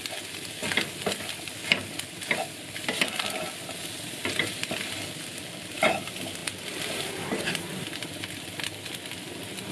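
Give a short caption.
Shiitake mushrooms and dried shrimp sizzling in a frying pan while a wooden spatula stirs them, with frequent short scrapes and knocks of the spatula against the pan.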